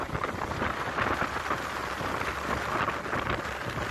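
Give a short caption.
Wind buffeting the microphone over the rumble of a moving truck and its road noise, heard from the open cargo bed.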